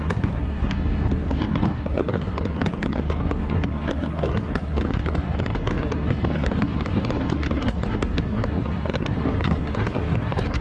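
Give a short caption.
Fireworks display.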